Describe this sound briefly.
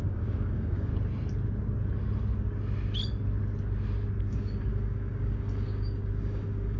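Steady low rumble and hum, like a motor running nearby.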